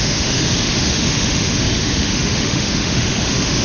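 Steady, loud rushing of a fast-flowing river.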